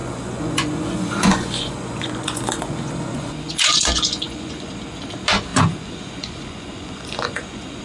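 Pieces of blanched cod roe being dropped with a metal slotted ladle into a bowl of ice water: a series of short wet splashes and plops. The loudest comes about four seconds in, with two more around five and a half seconds.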